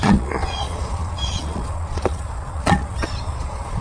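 Split hardwood firewood (oak and cherry) being handled and stacked, pieces knocking against each other in a few sharp wooden clunks, the loudest about a third of a second in and just before three seconds.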